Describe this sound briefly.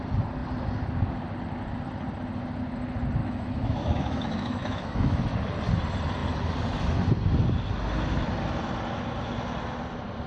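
The Detroit Diesel DD15 inline-six diesel engine of a 2013 Freightliner Cascadia semi truck running steadily, with an uneven low rumble throughout.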